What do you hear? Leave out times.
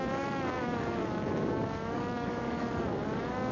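A Parrot Disco fixed-wing drone's electric motor and rear pusher propeller whine in flight, with air rushing past.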